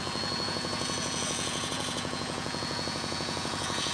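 Kobelco excavator's diesel engine running steadily with a fast, even pulsing beat, and a thin high whine above it.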